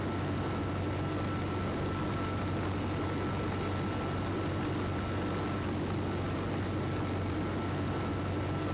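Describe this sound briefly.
CH-53E Super Stallion helicopter in flight, heard from inside the cabin with the rear ramp open: a steady, loud drone of rotor and engines over rushing wind, with a constant high whine.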